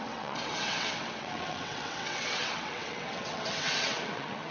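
Steel shovel blade scraping and digging into a pile of sand, several scoops about a second and a half apart, with a sharper scrape near the end, over the steady hum of a large building.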